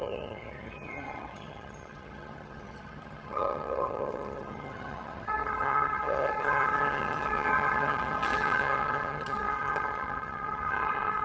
Carrer de Mallorca, Barcelona, España - Lockdown: Ambient noise
Made from a building during lockdown. People talking, cars, birds, dogs.